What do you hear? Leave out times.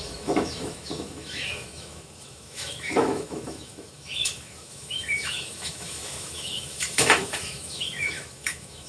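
Close mouth sounds of eating spicy chicken feet by hand: chewing and sucking on the feet, with a few sharp clicks.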